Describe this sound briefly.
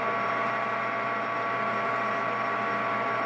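Metal lathe running steadily under power, its motor and gearing giving a steady whine made of many tones.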